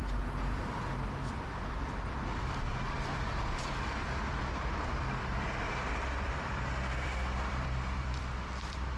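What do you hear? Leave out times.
Town street traffic.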